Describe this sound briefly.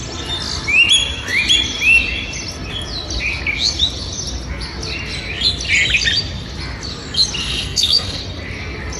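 Small birds chirping faintly: a run of short, quick rising chirps repeated throughout.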